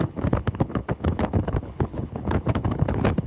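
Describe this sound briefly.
Wind buffeting the microphone on a moving train, with the train's steady running rumble underneath.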